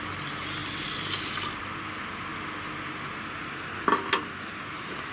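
Water poured from a stainless steel bowl into an aluminium mess tin of raw rice, a splashing pour lasting about a second: the water for cooking the rice. Two short knocks follow about three and a half seconds in.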